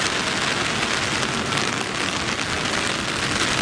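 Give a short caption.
Steady rain falling, an even hiss.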